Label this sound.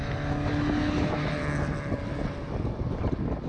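race car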